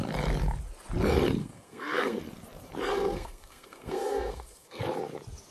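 A big cat roaring: a series of six calls, about one a second, the sign of a predator on the hunt nearby.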